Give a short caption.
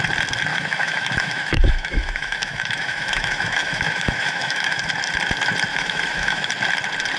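Underwater noise picked up by a submerged camera.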